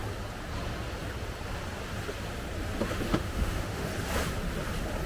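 Churning, rushing water of a flume ride's channel around the boat, with a steady low rumble of wind on the microphone. A sharp knock stands out about three seconds in, and another about a second later.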